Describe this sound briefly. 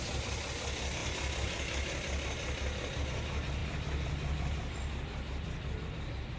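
Ambulance siren on its fast yelp.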